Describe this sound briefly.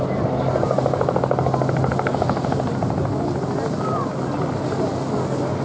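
Distant voices and calls of people outdoors over a steady low hum.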